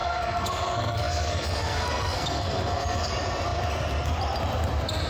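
Sounds of an indoor basketball game: a ball bouncing on the court with short squeaks over a steady low rumble and indistinct voices, all echoing in a large hall.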